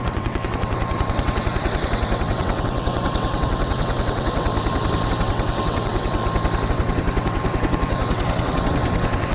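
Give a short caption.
Bell UH-1 Huey-type helicopter running on the ground close by, its two-bladed main rotor turning with a rapid, steady chop over a steady high turbine whine.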